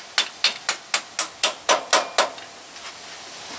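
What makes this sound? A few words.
hammer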